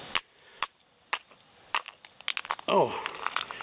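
Chunks of quartzite rock knocked together by hand: four sharp clacks about half a second apart, then a quick run of lighter clicks as the brittle rock breaks.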